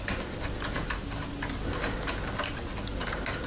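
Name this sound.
LEGO gears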